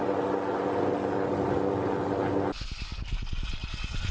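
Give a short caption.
A steady droning hum with several held tones.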